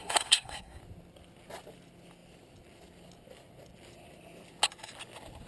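Footsteps on a concrete walkway with clothing and handling rustle: a few louder knocks near the start, scattered light clicks, and one sharp click about four and a half seconds in.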